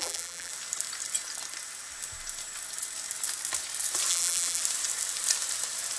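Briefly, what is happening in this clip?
Back bacon, black pudding and a slice of eggy bread frying in fat in a carbon steel pan: a steady sizzle with scattered pops and crackles.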